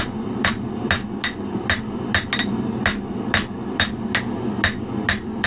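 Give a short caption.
A hand hammer striking red-hot steel on an anvil.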